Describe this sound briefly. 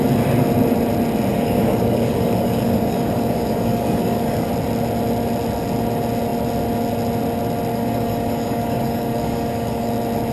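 Van's engine idling steadily.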